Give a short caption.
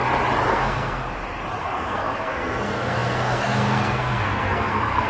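City street traffic: several cars pass one after another, each a swell of tyre and engine noise that rises and fades.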